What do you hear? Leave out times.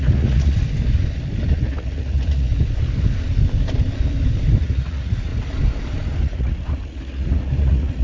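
Wind buffeting the microphone of a mountain bike riding fast down a dry dirt trail: a heavy, uneven low rumble, with tyre noise on the dirt and a few faint clicks from the bike.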